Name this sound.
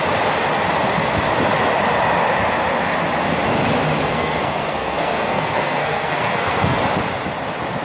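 freight train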